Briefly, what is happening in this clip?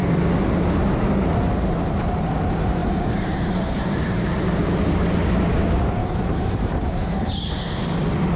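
Rental go-kart's motor heard onboard while lapping, its pitch rising and falling with speed through the corners over a steady drone, with a couple of short sharp knocks.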